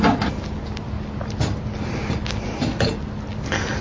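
A few faint, scattered clinks and knocks from a stainless wire basket being lifted out of an ultrasonic cleaning tank, with a faint steady low hum underneath.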